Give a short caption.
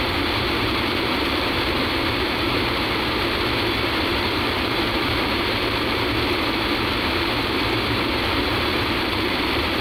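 Steady hiss and hum of a telephone conference-call line with nobody speaking, unchanging throughout; the recording has a sound-quality fault that leaves this noise on the line.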